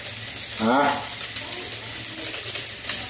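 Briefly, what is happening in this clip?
Scrambled egg sizzling in a wok, a steady high hiss, with a few light clicks as boiled noodles are tossed by hand in a plastic colander.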